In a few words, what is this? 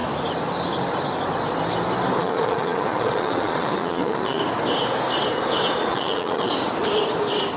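songbird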